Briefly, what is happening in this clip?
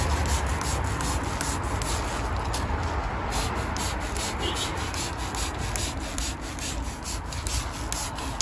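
Hand-held pump pressure sprayer hissing as citrus cleaner is sprayed onto a car's windows and door panels.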